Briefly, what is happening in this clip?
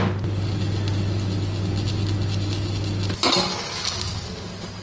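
Metal cooking utensils knocking against the gas stove's grate while a brinjal is turned over the flame.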